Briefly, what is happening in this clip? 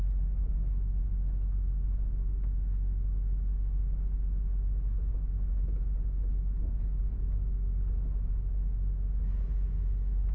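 London double-decker bus running, a steady low rumble and engine hum heard from inside the bus.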